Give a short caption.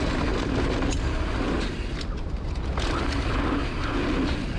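Wind rushing over an action camera as a downhill mountain bike rides a dirt jump trail, with tyre and bike rattle. The noise thins out briefly several times.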